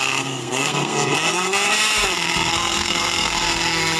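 Off-road 4x4's engine revving up and down as it works through deep mud, then settling to a steadier, deeper run from about two seconds in.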